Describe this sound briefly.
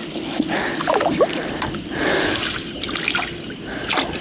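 Scattered knocks and clicks against a small fishing boat.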